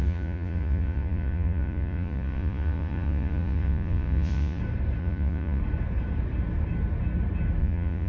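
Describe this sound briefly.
Freight train of tank cars rolling past at steady speed.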